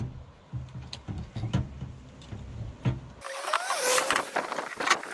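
Cordless drill-driver running in short bursts as it drives in the screws that hold a small safe down, with sharp clicks and knocks. About three and a half seconds in, the sound changes abruptly to a hissy noise full of sharp clicks.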